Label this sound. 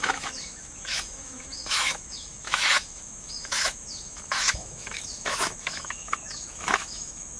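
parang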